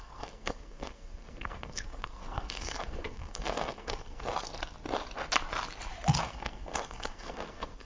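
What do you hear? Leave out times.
Close-miked chewing of crisp fried Vietnamese spring rolls (chả giò) with rice-paper wrappers, eaten wrapped in lettuce and herbs: a long run of very crunchy bites and crackling chews.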